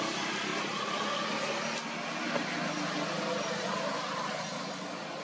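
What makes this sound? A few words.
vehicle engine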